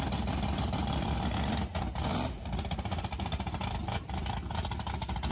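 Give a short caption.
A mud-racing vehicle's engine running loud, with many sharp clicks and knocks scattered through it.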